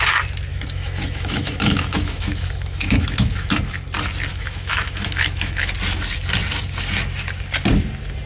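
Fish-filleting sounds: irregular taps, clicks and scrapes of a fillet knife and of fish being handled, with a sharper knock near the end, over a low steady hum.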